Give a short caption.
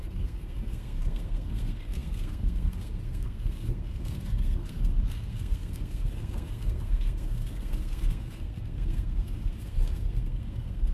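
Cabin noise of an MG ZS EV electric car driving on a wet road in heavy rain: a steady low rumble of tyres on wet tarmac under a hiss of rain and spray, with no engine sound.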